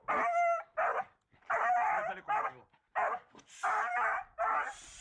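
Seven-month-old beagle puppy barking over and over at a wild boar's head: about ten short, high barks, nearly two a second.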